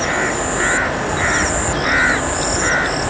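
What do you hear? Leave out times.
Outdoor rural insect chorus.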